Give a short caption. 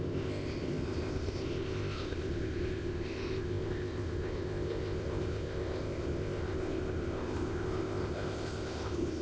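Dirt bike engine running hard under the rider, its pitch rising and falling again and again as the throttle opens and closes through the track's corners and straights.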